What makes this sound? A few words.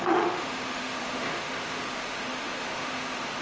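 footstep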